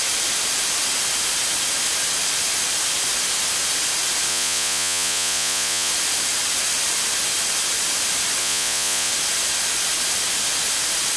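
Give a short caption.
Steady, loud hiss of static like white noise, strongest in the high end, with faint steady high-pitched tones running through it and no change throughout.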